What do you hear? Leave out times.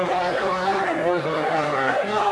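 Boxing crowd shouting and yelling, many voices at once.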